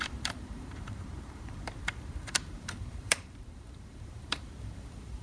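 Light, irregular clicks and ticks of a flat-head screwdriver working the slotted plastic end-cap lock on a Dyson DC24 brush-bar housing, turning it to lock the brush bar in. About ten clicks come at uneven intervals, the loudest a little past halfway.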